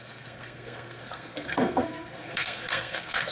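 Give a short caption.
Handling noise of a rubber balloon being stretched over the neck of a plastic water bottle.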